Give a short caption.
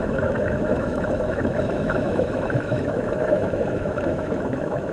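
Underwater camera audio on a scuba dive: a steady, muffled rush of water noise, with the diver's exhaled regulator bubbles gurgling up now and then. The sound changes abruptly a few times.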